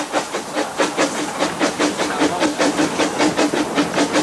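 Narrow-gauge steam locomotive Peter Sam (Talyllyn Railway No. 4) working along the line, its exhaust beating in a quick, even rhythm of about five beats a second over a steady running hum.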